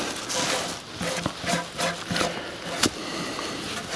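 Rustling of dry leaf litter and grass as an old shed antler is gripped and turned over on the forest floor, with short scrapes and one sharp knock about three seconds in.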